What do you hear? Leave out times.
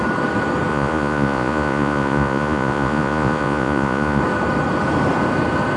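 Sur-Ron X electric dirt bike cruising at a steady speed: a steady high electric drivetrain whine over wind and tyre noise.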